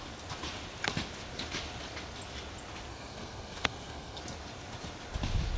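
Gypsy Vanner horses' hooves striking the ground as they gallop in a paddock, with a few sharp clicks. The low, irregular hoof thudding grows louder near the end as a horse comes close.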